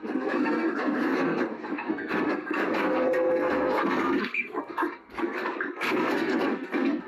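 Loud, rough rushing and rattling noise that swells and fades in uneven waves, typical of a room and its furniture shaking during an earthquake.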